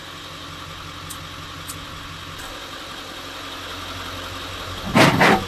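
An engine idling steadily, then about five seconds in two quick, loud pops close together as flammable fluid put inside a tyre is lit to blast the bead onto the rim, an attempt that fails to seat it.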